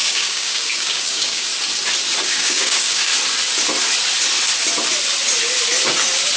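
Sliced onions and garlic sizzling steadily in hot oil in a steel kadai, stirred now and then with a metal spatula.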